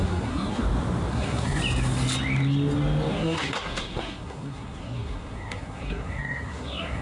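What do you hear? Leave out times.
A motor vehicle passing.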